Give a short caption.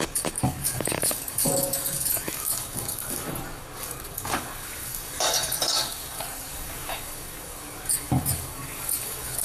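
Bangles on a moving wrist clinking and jingling in scattered small clinks while the hand presses and turns a paratha on a tawa.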